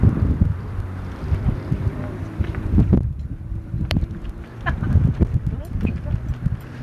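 Indistinct, muffled voices over an uneven low rumble on the microphone, with a single sharp click a little past the middle.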